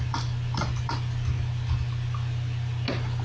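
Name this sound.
keyboard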